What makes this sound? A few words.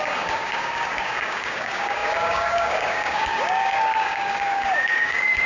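audience applause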